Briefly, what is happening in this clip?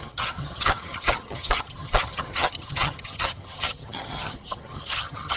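Kitchen knife chopping green vegetables on a wooden cutting board.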